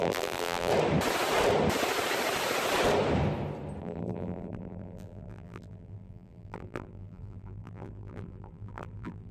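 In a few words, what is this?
rifle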